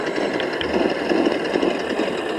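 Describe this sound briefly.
Simulated engine sound from a SENSE Innovations ESS-One+ sound module, played through the small onboard speaker of an Axial SCX10 RC crawler as it drives. The engine note rises and falls with the throttle.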